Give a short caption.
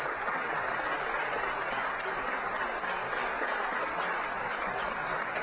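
Steady applause from a crowd, many hands clapping in a dense, unbroken stream.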